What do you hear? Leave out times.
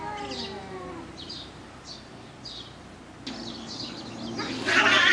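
Domestic cats yowling at each other in a territorial standoff.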